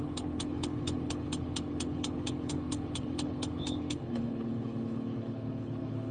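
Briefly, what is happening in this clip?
A Terex 160-2 mobile crane's diesel engine running at raised revs, heard from inside the cab.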